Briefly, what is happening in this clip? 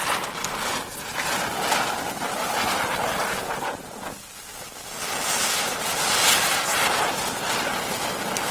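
Several ground spinner fireworks spinning and spraying sparks with a continuous sputtering hiss that swells and fades several times as they burn.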